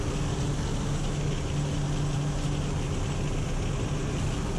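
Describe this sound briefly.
Steady drone of the jump plane's engines heard inside the cabin in flight.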